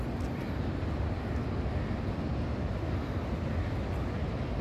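Steady low rumble and hiss of the Indus River flowing below Taunsa Barrage, with wind buffeting the microphone.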